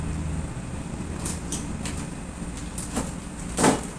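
A few short knocks and clicks of household items being picked up and handled, the loudest just before the end, over a low steady hum.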